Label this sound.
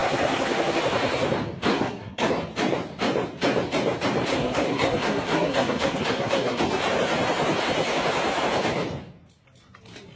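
gunfire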